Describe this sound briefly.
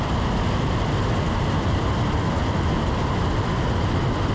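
Pitts aerobatic biplane's piston engine and propeller running steadily at low taxi power.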